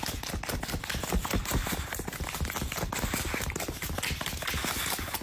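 A dense run of crackles and knocks close to the microphone, made by a boxer dog nuzzling and rubbing its head against the phone and blanket.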